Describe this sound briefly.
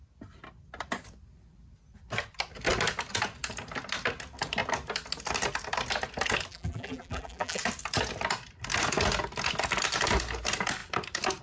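Plastic packaging handled off-camera, crinkling and clicking while the accessory hands are worked free.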